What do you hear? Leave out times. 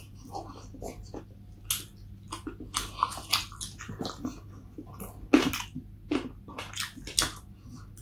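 Close-up chewing and biting of chicken wings: many short, irregular mouth clicks and crunches as meat is bitten off the bone and chewed.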